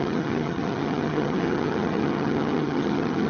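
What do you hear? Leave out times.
Steady, loud rushing noise of car wash machinery, with a low rumble under it.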